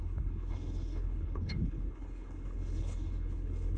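Tractor engine running steadily with a low rumble. A few light clicks and one louder knock come a little under two seconds in.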